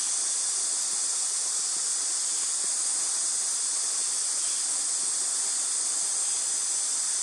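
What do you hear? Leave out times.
Female Chinese sparrowhawk calling for her mate.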